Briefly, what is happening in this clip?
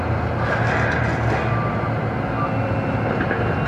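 Scrapyard material handler's diesel engine running steadily.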